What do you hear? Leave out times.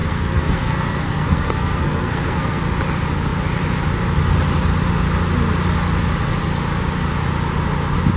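Steady low rumble of a freight train's diesel locomotives approaching slowly, mixed with passing road traffic.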